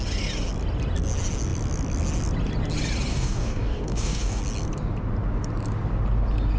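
Shimano Stradic FL 1000HG spinning reel ratcheting in about six half-second bursts as the angler works a hooked fish that is pulling fairly strongly, over a low steady rumble.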